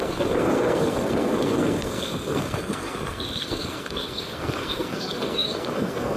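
Mountain bike rolling fast along a gravel trail: steady tyre and wind rumble on the camera microphone. A few faint bird chirps come through in the middle.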